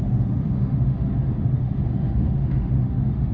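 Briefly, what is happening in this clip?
R142 subway train running away down the tunnel, its rumble slowly fading.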